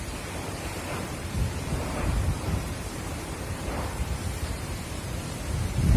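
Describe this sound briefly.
Tropical cyclone wind and heavy rain: a steady rushing hiss.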